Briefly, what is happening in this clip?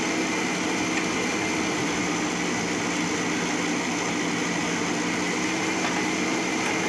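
JCB 3DX backhoe loader's diesel engine running steadily while the backhoe arm digs: a constant engine drone with a few steady tones that barely change in pitch.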